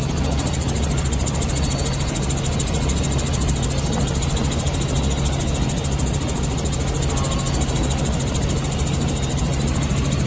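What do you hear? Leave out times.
Tour helicopter's engine and rotor drone heard from inside the cabin: a loud, steady low hum that does not change.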